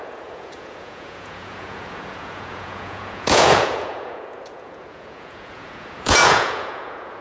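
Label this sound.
revolver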